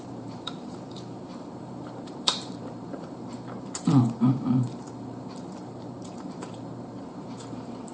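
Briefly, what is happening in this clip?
Close-miked eating of buttery spaghetti: quiet chewing.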